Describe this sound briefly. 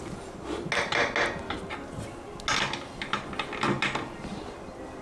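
Sharp metallic clinks of a socket and bar being fitted and worked on a BMX rear axle nut, coming in three short groups.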